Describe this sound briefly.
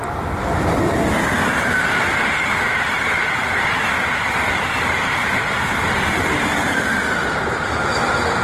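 Two high-speed trains rush past one after the other.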